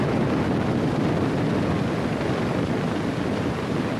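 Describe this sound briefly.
Steady rushing of a waterfall, swelling a little over time.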